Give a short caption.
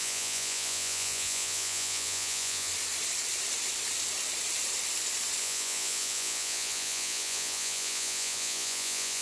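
Waterfall pouring into a shallow rock pool: a steady, unbroken rush of falling water.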